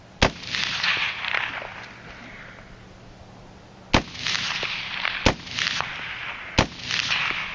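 Four shots from a mud-covered 5.56 mm AR-15 rifle fired one at a time: one a little after the start, then three more about a second and a half apart. Each crack is followed by a long echo that dies away over a second or so.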